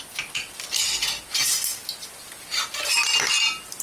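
Metal clinking and scraping as the cylinder of a Honda Foreman 500 Rubicon engine is wiggled loose and lifted off the crankcase. Several sharp clinks, with the busiest stretch and a brief metallic ring about three seconds in.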